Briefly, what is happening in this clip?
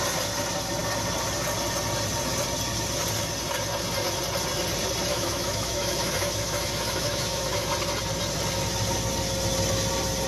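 Cat 262D skid-steer loader's diesel engine running steadily under load, with the hydraulic rake attachment grinding through gravel and a constant rattle of stones.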